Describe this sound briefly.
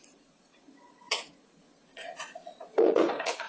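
Sparse light clicks and taps of kitchen utensils being handled around a non-stick tawa freshly brushed with ghee.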